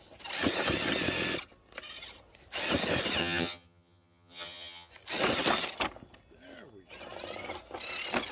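Scale RC rock crawler's electric motor and drivetrain whining in short bursts of throttle as it climbs over rocks, about four bursts of a second or so each with pauses between.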